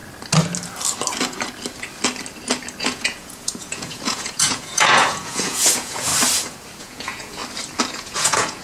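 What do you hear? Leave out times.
Eating breaded chicken schnitzel.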